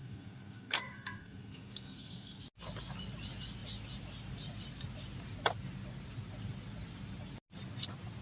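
Steady high-pitched chorus of forest insects, with a few faint ticks and taps over it. The sound cuts out completely for an instant twice.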